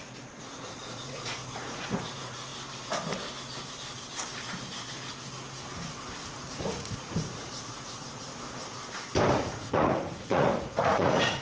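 Mostly quiet, with a few faint clicks, for about nine seconds; then a run of loud, short thumps and rubbing, about two a second, as a large cut of beef hindquarter is grabbed and pulled around on the butcher's table.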